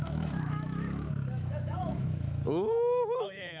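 Small kids' dirt bike engine running steadily at low revs, with people talking around it. About two and a half seconds in it gives way to a person's loud, drawn-out rising call.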